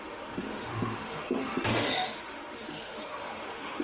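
Whiteboard marker writing on a board: faint strokes and small taps, with one sharp click a little under two seconds in.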